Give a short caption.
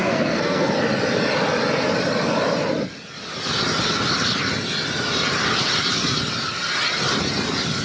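Propane weed-burner torch burning.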